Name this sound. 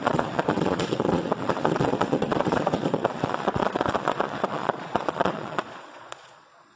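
fireworks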